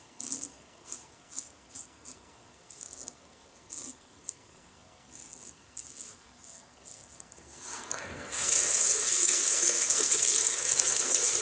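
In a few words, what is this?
safety razor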